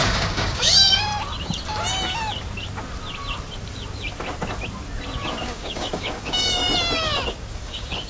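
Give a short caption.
Kittens meowing: four high meows that fall in pitch, the third the longest, with short, faint high squeaks between them.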